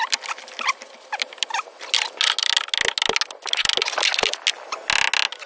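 Vinyl floor plank being worked into place by hand and knocked home with a tapping block and mallet: a run of irregular clicks, knocks and scrapes, the loudest cluster about five seconds in.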